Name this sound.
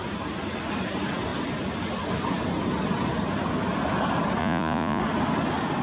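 wind and surf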